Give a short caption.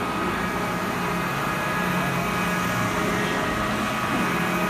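Steady machinery hum: a continuous low drone that wavers slightly in pitch, with a few faint high steady tones over a noisy haze.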